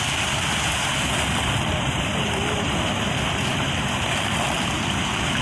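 Steady rushing and splashing of many fountain jets spraying up and falling back into a shallow pool.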